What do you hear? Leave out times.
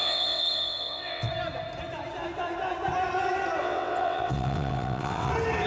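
Indistinct shouting voices echoing in an indoor sports hall, with a few thuds of a football bouncing on the court floor.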